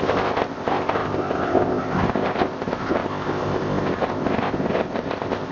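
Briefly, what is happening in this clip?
Car engine running hard at track speed, heard from inside the cabin under heavy wind noise on the microphone. The engine note rises and falls through shifts and corners.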